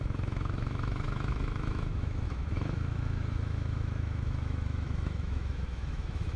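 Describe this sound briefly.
Kawasaki Estrella BJ250A's air-cooled 250 cc four-stroke single-cylinder engine and exhaust under way, its note rising and falling with the throttle, with several brief dips.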